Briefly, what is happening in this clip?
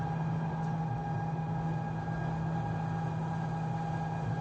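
Electric rack-railway car of the Stuttgart Zacke running downhill, heard from the driver's cab: a steady, even hum from the drive with a thinner whine above it over a low rolling rumble.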